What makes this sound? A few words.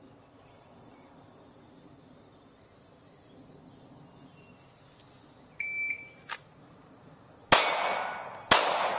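pistol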